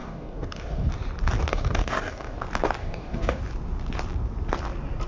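Footsteps on packed snow and ice, uneven steps about one to two a second, with one sharper crack about two and a half seconds in, over a low steady rumble.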